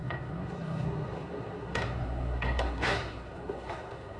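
Potato, pointed gourd and soaked eggplant pieces sizzling in spiced oil in a nonstick frying pan, worked with a spatula, with a few sharp knocks against the pan, the loudest about two and a half seconds in.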